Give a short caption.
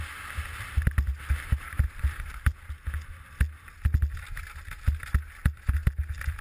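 Downhill mountain bike descending a rocky dirt trail, heard from a helmet camera: a constant rush of wind on the microphone with many irregular clunks and rattles as the bike hits rocks and bumps.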